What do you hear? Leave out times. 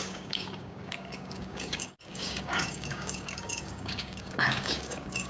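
A person eating meat curry with bare hands: wet chewing, lip-smacking and sucking meat off a mutton bone, with scattered clicks and a few louder slurps spaced through the stretch.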